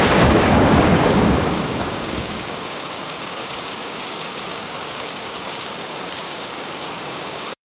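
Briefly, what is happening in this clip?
Rainstorm.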